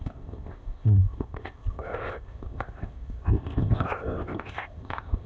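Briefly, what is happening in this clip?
Close-miked eating sounds of ice cream taken from a spoon: wet lip smacks and mouth clicks, with the metal spoon scraping and tapping the plastic cup.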